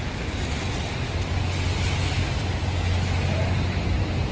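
Steady city traffic on rain-wet streets: a low rumble with tyre hiss from the wet road.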